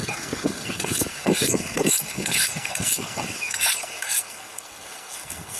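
Kitchen knife cutting raw lamb on a wooden cutting board: a run of irregular sharp knocks and scrapes of the blade against the board, which stops about four seconds in.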